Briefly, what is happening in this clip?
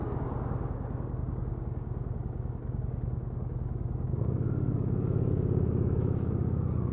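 Kawasaki VN800 Drifter's 805 cc V-twin engine running while under way.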